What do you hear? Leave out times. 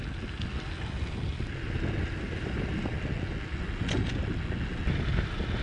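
Wind rushing over the camera microphone while a mountain bike rolls downhill.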